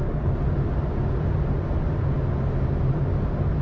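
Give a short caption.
Paint spray booth's ventilation fans running: a steady, loud low hum with an even rush of air.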